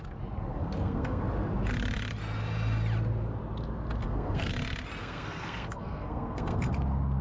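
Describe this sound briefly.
Cordless Milwaukee impact wrench undoing the half-shaft nuts on a lorry's drive-axle hub so the half shaft can come out.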